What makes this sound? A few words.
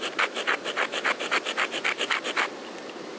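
saw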